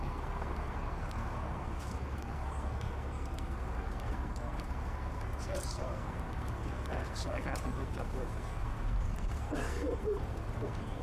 University of Colorado Boulder, Regent Drive, Boulder, CO, USA - Walk along the campus
4 February 2013, 14:35